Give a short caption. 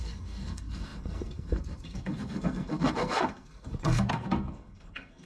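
Rubbing and scraping handling sounds with a few light knocks, as spring roll pieces are shifted around on a ceramic plate.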